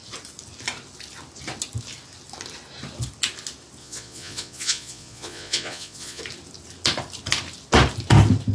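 A hand kneading soft, sticky yeast dough: irregular wet squelching and tearing as the dough is pulled and pressed, growing louder near the end with a few heavier slaps.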